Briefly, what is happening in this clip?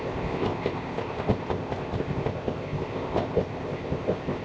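Running noise of an Indian Railways passenger coach heard from its open door: a steady rumble of wheels on rail with scattered clicks over rail joints, passing close by a line of open freight wagons.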